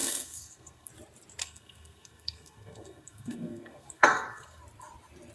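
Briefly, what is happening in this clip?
Thick milk-and-bread pudding being stirred in a steel saucepan with a spatula, with soft wet squelches.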